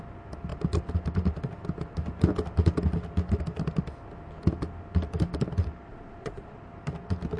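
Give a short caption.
Typing on a computer keyboard in quick bursts of keystrokes with short pauses between them, over a faint steady hum.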